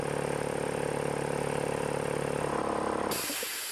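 A steady mechanical hum with a fast, even flutter fades in, then gives way to a hiss a little under three and a half seconds in, which fades out near the end.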